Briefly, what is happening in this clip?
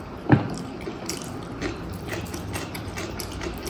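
Close-up chewing of biryani rice and curry, with soft crackles and light clicks as fingers work the rice on a ceramic plate.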